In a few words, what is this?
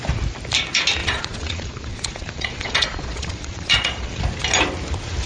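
gate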